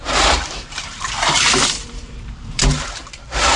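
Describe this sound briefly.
A post-hole digger's metal blades driven again and again into wet gravel, making irregular sharp crunching strikes with scraping and grinding of stones between them.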